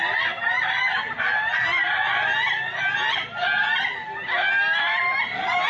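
Several ayam ketawa (Sulawesi laughing chicken) roosters crowing at once, their crows overlapping without a break. Each crow is chopped into quick stepped notes, the laugh-like rhythm the breed is judged on.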